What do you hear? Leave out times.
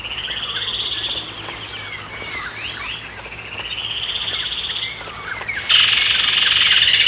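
Woodland kingfisher calls.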